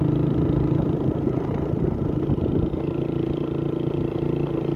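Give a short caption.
Motorcycle engine running at a steady pitch.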